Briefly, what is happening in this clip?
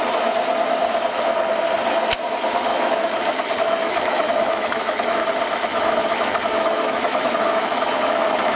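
TV-6 screw-cutting lathe running with its feed shafts turning: a steady mechanical whir of the motor and gearbox with a constant whine.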